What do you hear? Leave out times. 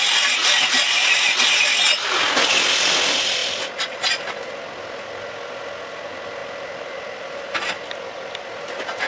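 Shielded metal arc (stick) welding with a cellulosic 6010/6011-type electrode.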